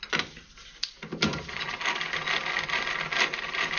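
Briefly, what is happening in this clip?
17mm hex bar being set in a lathe's three-jaw chuck and clamped with the chuck key: metal clicks and knocks as the bar is handled and the jaws close.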